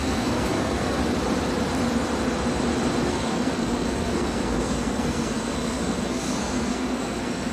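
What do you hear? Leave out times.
St. Louis MetroLink light rail train pulling in alongside the platform, its wheels and motors making a loud, steady rumble as the cars roll past.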